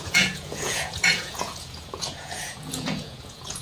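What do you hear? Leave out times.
Hands mixing and scooping rice on stainless steel plates: scattered light scrapes and clinks, with a few sharper clicks.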